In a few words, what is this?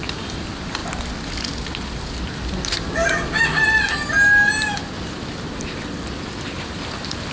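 rooster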